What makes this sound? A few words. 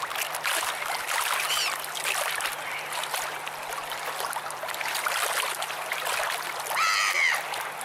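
bird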